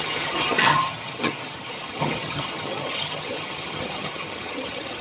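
A sharp clink that rings briefly about a second in, followed by a few softer knocks, over a steady background hiss.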